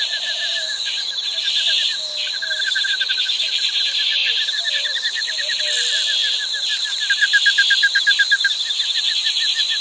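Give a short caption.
Outdoor nature ambience.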